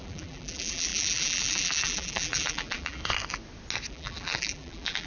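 Tiny crystal rhinestones are poured from a plastic triangle tray into a small plastic jar. They hiss as they slide off for about two seconds, then come a run of light, separate clicks as the last stones drop in.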